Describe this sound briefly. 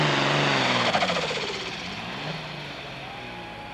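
Pro Stock pulling tractor's turbocharged diesel engine at full throttle hauling the weight sled.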